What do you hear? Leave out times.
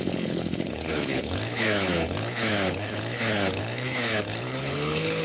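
Echo brush cutter's small two-stroke engine idling.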